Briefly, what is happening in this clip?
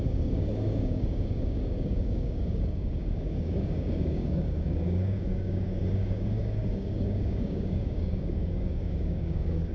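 Snowmobile engine running steadily under way, heard from the handlebars.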